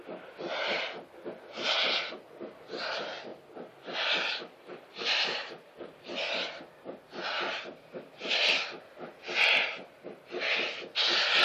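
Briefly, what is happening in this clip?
Two-cylinder steam locomotive working a train slowly.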